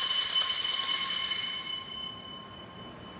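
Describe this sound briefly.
Altar bells rung at the elevation of the consecrated chalice, signalling the consecration.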